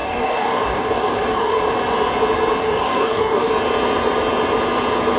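Proctor-Silex hot-air popcorn popper running: its blower fan and heater make a steady whirring hum with a constant tone. The kernels are still heating and none are popping yet.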